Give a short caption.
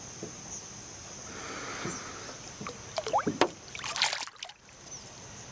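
Light water sloshing and trickling at the side of a small fishing boat.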